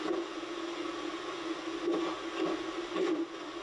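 Small speaker of a 'White Box' spirit-communication device giving out a steady buzzing hum under a hiss, broken by short choppy bursts of sound every half second to a second. The operator takes these fragments for the words 'not just you'.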